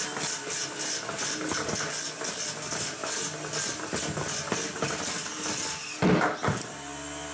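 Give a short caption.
Beetleweight combat robot with its blade spinning at speed, a steady loud whir full of rattling and clattering as it jolts around a wooden test box.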